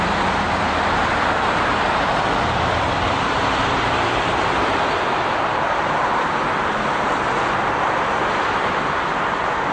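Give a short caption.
Steady roar of dense expressway traffic: tyre noise and engines of many cars and trucks passing together.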